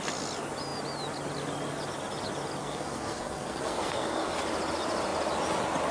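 Small birds singing, with many short high chirps and quick trills, over a faint steady background rumble that grows a little louder about three and a half seconds in.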